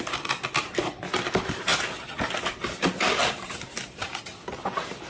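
Cardboard packaging being handled: a cardboard insert slid and lifted out of a box, with irregular scrapes, taps and rustles, then hands touching the bubble wrap inside.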